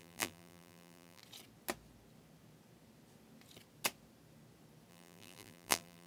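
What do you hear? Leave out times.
Hard plastic trading-card holders clicking against one another as a stack of cased cards is flipped through one at a time.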